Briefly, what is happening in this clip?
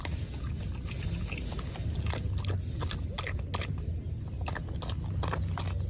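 A chow chow puppy eating from a metal bowl: quick, irregular crunches and chewing.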